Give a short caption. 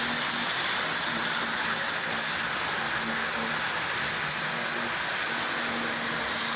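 Two vintage Tri-ang model trains running on the layout's track: a steady rattling whir of wheels and small electric motors, with a faint hum that comes and goes.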